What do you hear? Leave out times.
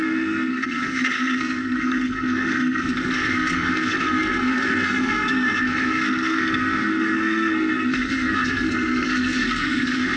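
Rally car's engine heard from inside the cabin, running hard at high revs along a gravel stage.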